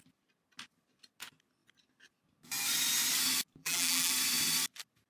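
Cordless drill running in two bursts of about a second each, back to back past the middle, worked against a key switch that is stuck fast; a few light clicks and knocks of handling come before.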